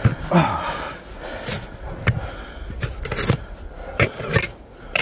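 Spade digging in frozen soil: short scrapes and scattered sharp knocks and clicks, the loudest knock a little past two seconds in.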